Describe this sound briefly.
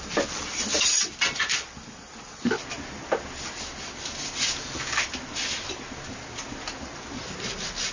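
A large knife slicing and scraping through a raw leg of lamb on a wooden cutting board, in repeated short strokes, with now and then a sharp knock of the blade against the wood.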